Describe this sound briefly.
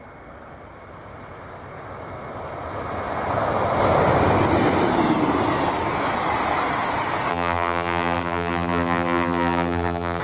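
Regional passenger train approaching and passing at speed.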